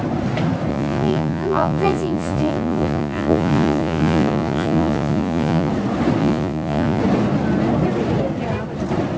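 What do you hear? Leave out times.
Burning fire poi whooshing as they are swung in circles: a steady rushing noise, with faint voices underneath.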